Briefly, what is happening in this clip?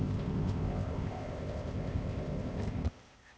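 A bus's engine and road noise heard from inside the cabin as it drives through town traffic.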